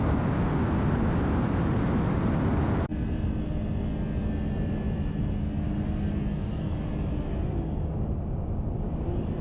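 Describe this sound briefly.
Car engine and heavy wind rush at highway speed, heard from a camera mounted outside the car.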